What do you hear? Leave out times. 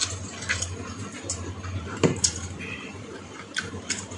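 Someone eating from a stainless steel food container: scattered light clicks and soft mouth sounds of eating, over a faint low hum.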